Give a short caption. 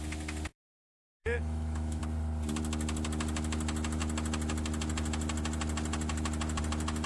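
Red forestry machine with a hydraulic boom running steadily, a low machine hum with steady tones.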